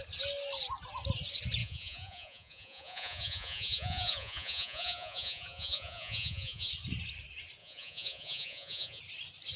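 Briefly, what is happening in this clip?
Common myna nestlings begging for food as they are fed.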